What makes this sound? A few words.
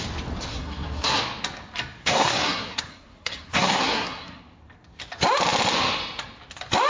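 impact wrench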